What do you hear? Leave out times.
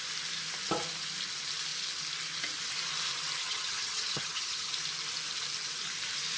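Sardines coated in salt, chilli and turmeric shallow-frying in hot oil on a cast-iron dosa tawa: a steady sizzle, with a few faint clicks scattered through it.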